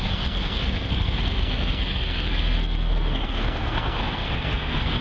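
Steady outdoor ambience: a continuous low rumble under a constant high-pitched hiss, with no distinct events standing out.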